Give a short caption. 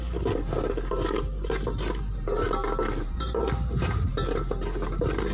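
Metal ladle stirring and scraping in an aluminium pot, with irregular clinks and scrapes against the pot over a steady low hum.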